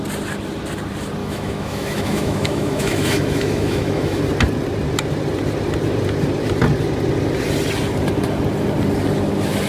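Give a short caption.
An engine idling steadily.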